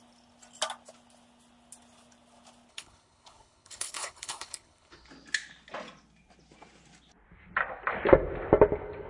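Small clicks and rattles of old wiring being worked loose by hand, then about eight seconds in a louder clatter and scrape as the removed tractor voltage regulator and its tangle of old wires are set down on a concrete floor.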